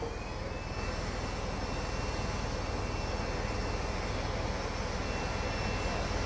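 A crane's engine running steadily, with a faint high whine that rises slightly about half a second in and then holds.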